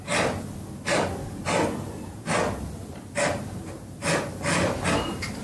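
Soft swishes of a paintbrush working oil paint: about eight short strokes, quicker near the end.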